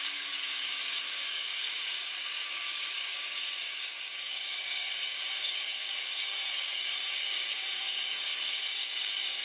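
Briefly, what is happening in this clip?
Angle grinder with a diamond blade cutting into a concrete block through a dust-extraction cutting cowl: a steady, high grinding hiss of the blade in the concrete over the running motor.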